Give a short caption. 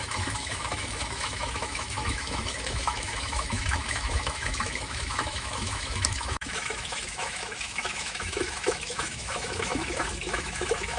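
Small stone wall fountain: a thin stream of water from a metal spout trickling and splashing steadily into a stone basin, faint and unbroken.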